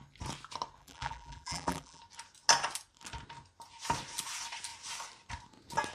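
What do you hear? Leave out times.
Paratha dough being kneaded by hand in a stainless steel bowl: irregular thuds and knocks of hands and dough against the bowl, with the bangles on the wrists clinking against the steel.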